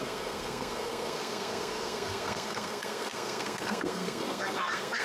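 Honeybees buzzing in a steady hum around open hives, with a few sharp clicks after the middle.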